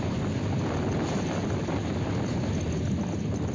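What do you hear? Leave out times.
Diesel locomotive running light, with no train behind it: a steady noise of engine and wheels on the rails, heard from the moving locomotive.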